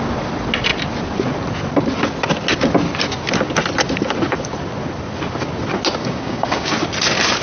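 Plastic push-pin clips pressed into a car's plastic radiator cover panel, with the panel handled around them: a scatter of short, sharp clicks and taps at irregular intervals.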